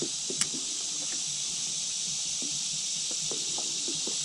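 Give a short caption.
Steady high-pitched insect chorus from the reeds, with a few faint clicks and light taps.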